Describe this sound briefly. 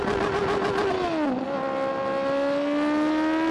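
Benelli TNT 600i's 600 cc inline-four with an aftermarket Toce exhaust under full-throttle acceleration.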